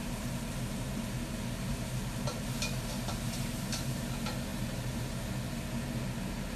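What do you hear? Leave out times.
Kitchen range hood fan running with a steady low hum.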